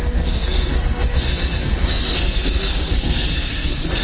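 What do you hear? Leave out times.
Coal train of open-top cars rolling past: a steady low rumble of the cars on the rails, with thin high squeals from the steel wheels coming and going.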